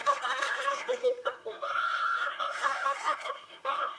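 Tickle Me Elmo TMX toy laughing on and on in Elmo's high-pitched voice.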